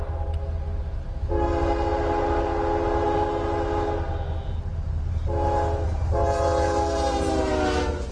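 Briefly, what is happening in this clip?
Diesel freight locomotive's multi-chime air horn sounding the grade-crossing signal, long, long, short, long, over the low rumble of the train. The last long blast drops in pitch as the locomotive passes close by.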